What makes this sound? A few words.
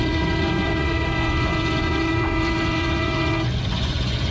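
horn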